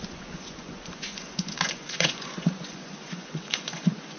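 Skin being pulled back from a partridge's breast by hand: faint wet tearing with a scatter of small, irregular crackles and ticks.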